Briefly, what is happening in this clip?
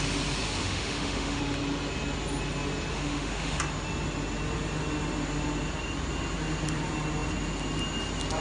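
Continuous fusing press running with a steady mechanical hum.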